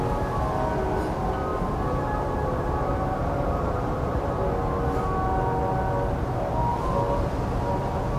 Köln, Maastrichter Str., backyard balcony - street organ, morning ambience
a street organ is playing somewhere around, then slowly disappearing, heard in the backyard
(Sony PCM D50)